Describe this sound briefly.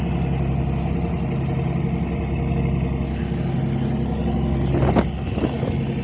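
Ship's engines droning steadily, heard on board a RoRo ferry, with a low, even throb.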